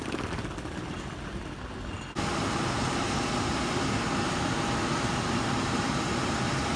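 Steady street traffic noise, a continuous vehicle rumble and hiss. About two seconds in it jumps abruptly louder and fuller, then stays steady with a faint hum.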